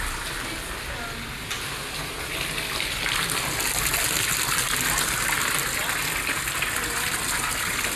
Aarau, Kirchplatz, Fountain, Bells, Schweiz - walk around the well
Walk around the well, the bells are tolling, noon at Kirchplatz, people are starting to have lunch.